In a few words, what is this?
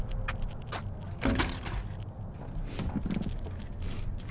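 thump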